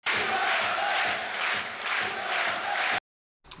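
Football stadium crowd chanting, swelling in a steady rhythm about twice a second, then cut off suddenly about three seconds in.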